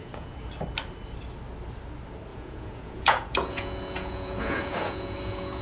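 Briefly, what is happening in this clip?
A few light clicks.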